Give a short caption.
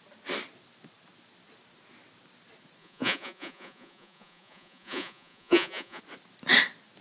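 A person's stifled laughter: short breathy snorts and wheezing puffs of breath in scattered bursts.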